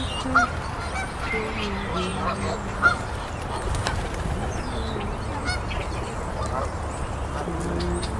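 Geese honking: several drawn-out calls, one at the start, another about two seconds in, and more near the end. Short high chirps from other birds sound over a low steady rumble.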